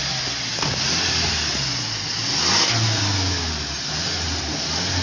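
Police patrol SUV engine running and accelerating as it pulls away, its pitch rising about two and a half seconds in, with a single sharp click about half a second in.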